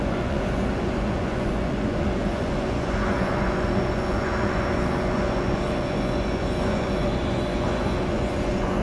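Steady drone of shipyard machinery, with a few constant hum tones over an even rumble.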